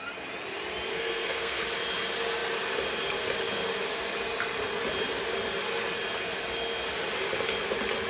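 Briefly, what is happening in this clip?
Grundig VCH 9632 cordless stick vacuum cleaner switching on and running steadily on carpet, its motor giving a steady whine over a rush of suction noise. A few light ticks can be heard during the run.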